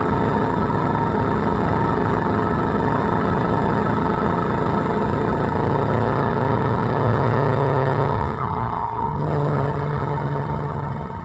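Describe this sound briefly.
Land Rover Defender 110's remapped four-cylinder TDCi diesel pulling steadily under load while towing a tractor on a tri-axle trailer.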